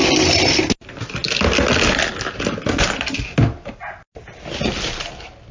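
A jumble of small plastic fidget toys clattering and rattling as they are tipped out of plastic storage bins. The loudest spill comes in the first second, a second longer spill runs from about one and a half to three and a half seconds, and a softer one follows.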